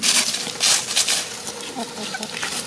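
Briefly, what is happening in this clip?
Dry leaf litter rustling and crackling in irregular bursts as hens scratch and peck through it.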